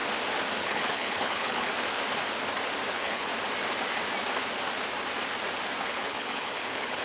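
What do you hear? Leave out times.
Steady rain falling, an even hiss.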